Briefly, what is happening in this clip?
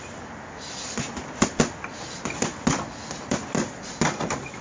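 Boxing gloves punching a duct-tape-wrapped heavy bag with sharp slaps in quick combinations and short pauses between them.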